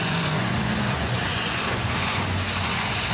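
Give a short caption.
Demolition derby pickup truck engines running in the arena.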